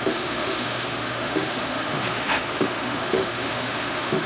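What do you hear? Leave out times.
Shop vacuum running steadily while its hose nozzle is worked along a dirty car cowl panel, sucking up dirt and debris. Scattered short sharp clicks break through the steady suction noise.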